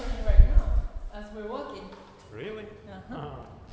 Columbus College of Arts & Design, walking two blocks south to get a sandwich
OH, USA